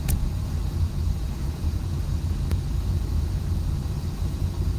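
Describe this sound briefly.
Steady low rumble of a car's engine and road noise heard from inside the cabin while driving.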